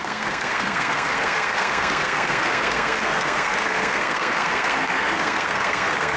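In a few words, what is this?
audience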